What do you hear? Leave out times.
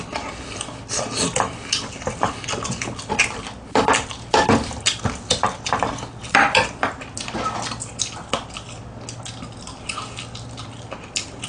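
Metal spoon and chopsticks clinking and scraping against a brass bowl and pot, with wet chewing and smacking of food.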